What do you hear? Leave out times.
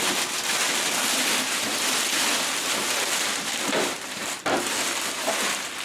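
Clear plastic bag crinkling and rustling as it is worked down off a 3D printer.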